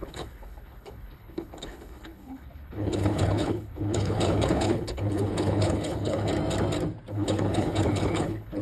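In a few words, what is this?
sewing machine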